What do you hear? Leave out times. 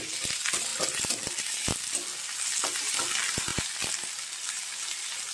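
Mixed vegetables sizzling in hot oil in a metal kadhai. They are stirred with a metal spatula that scrapes and clicks against the pan.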